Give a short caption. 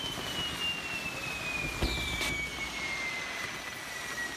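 Fireworks burning on a castillo (Mexican fireworks tower).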